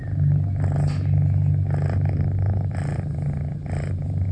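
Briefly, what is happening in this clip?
Domestic cat purring steadily while being petted.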